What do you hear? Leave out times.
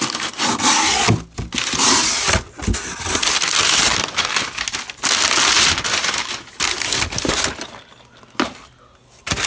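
A cardboard shipping box being torn open and rummaged.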